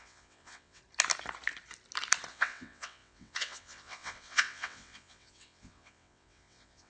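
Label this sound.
candy wrapper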